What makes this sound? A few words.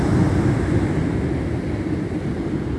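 surf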